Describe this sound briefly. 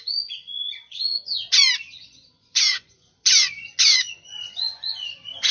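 Oriental magpie-robin singing in fired-up, combative form.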